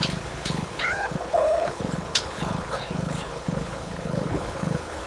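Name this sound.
cat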